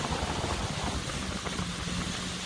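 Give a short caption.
Small watercraft engine running steadily at low speed.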